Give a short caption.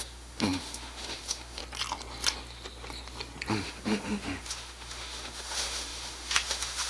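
A close-miked bite into a crisp hard-shell taco.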